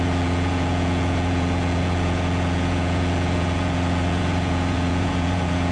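Piper PA-28's piston engine and propeller droning steadily at climb power just after takeoff, heard inside the cabin: an even, unchanging hum with no change in pitch.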